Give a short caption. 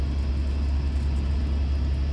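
Helicopter in flight heard from inside the passenger cabin: a loud, steady low drone from the rotor and engine, with a few faint steady high tones above it.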